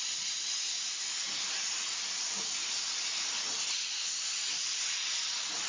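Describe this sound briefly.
Loud steady hiss of steam from a vintage steam locomotive's open cylinder drain cocks.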